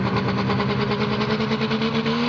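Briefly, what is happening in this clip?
Diesel 4x4 pickup truck engine at high revs, hooked to a pulling sled under heavy load, with a rapid even pulsing. Its pitch climbs slowly.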